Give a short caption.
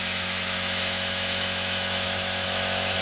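Historic sports racing car's engine running at a steady, fairly constant engine speed, heard from the open cockpit over a steady rush of wind and road noise.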